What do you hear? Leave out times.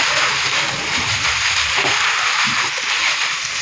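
Noodles and vegetables sizzling in a hot wok as they are tossed and stirred with a plastic spatula and a wooden spoon. A few short knocks and scrapes of the utensils against the pan.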